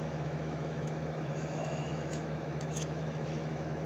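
Steady low electrical hum of a running room appliance, with a few faint small clicks as a pocket ferro rod is worked out of its slot in a Victorinox Champion Swiss Army knife.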